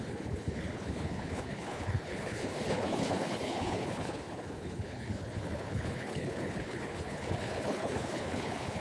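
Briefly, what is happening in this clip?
Small sea waves washing in and breaking over a rocky shoreline: a steady wash of surf that swells a little as each wave comes in.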